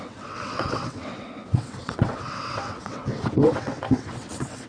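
Brush strokes of scrubbing on an AR-15 bolt carrier, coming in soft swells of hiss, with light knocks of the metal parts being handled; the sharpest knock falls about three and a half seconds in.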